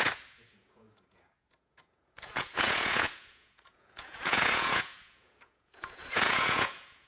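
Cordless DeWalt impact driver tightening quarter-20 serrated flange lock nuts onto carriage bolts, in four short bursts: one right at the start, then three more about every two seconds.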